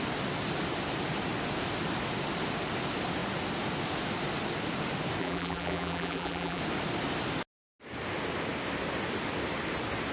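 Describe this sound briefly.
Fast mountain river rushing through whitewater rapids: a steady, loud rush of water.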